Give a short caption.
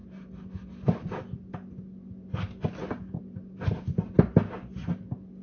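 A cleaver slicing peeled raw potatoes into long strips on a wooden cutting board.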